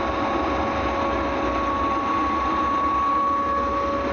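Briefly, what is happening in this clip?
Klimov VK-1 centrifugal-flow turbojet running steadily on a ground test stand: a loud, even jet rush with a high whine that slowly creeps up in pitch.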